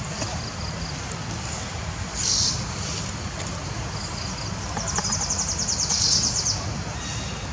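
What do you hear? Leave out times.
Outdoor ambience with a steady low background noise.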